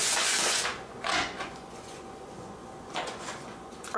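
Tarot cards handled and shuffled by hand: a burst of card rustling in the first second, then a short sharp tap, and a softer one near the end.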